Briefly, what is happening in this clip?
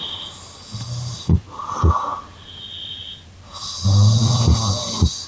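Snoring from a sleeping ragdoll cat and a man lying beside it, taking turns.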